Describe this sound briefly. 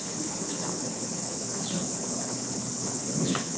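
Steady high-pitched hiss of background noise, with a few faint short chirps and clicks.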